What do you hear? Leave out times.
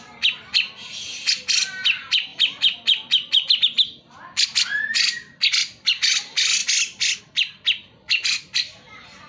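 Grey-cheeked bulbul (cucak jenggot) calling hard.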